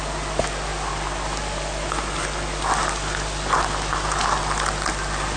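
Steady low electrical hum from the public-address system, with faint scattered rustles, small clicks and soft murmurs from the seated audience.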